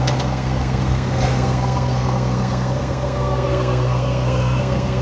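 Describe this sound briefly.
JCB 3DX backhoe loader's diesel engine running steadily under load as the backhoe digs soil and lifts a full bucket.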